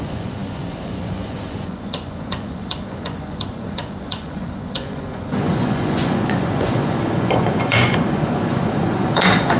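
Woodworking bench vise being turned by its handle, giving a run of about seven light ticks roughly two a second. Then, near the end, two sharp knocks as wooden strips are set down on the wooden bench top.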